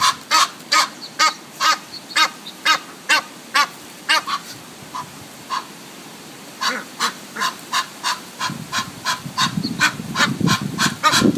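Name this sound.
goose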